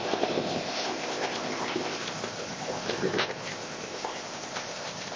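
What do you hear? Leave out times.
Steady rushing noise of wind and water.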